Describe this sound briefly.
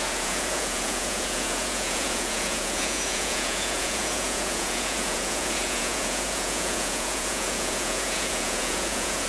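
EF81 electric locomotive hauling a container freight train through a station without stopping: a steady rushing rail noise that builds as the train approaches.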